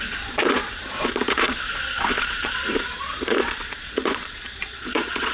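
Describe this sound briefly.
A bite snapping off a piece of a hard, brittle block, close to the microphone.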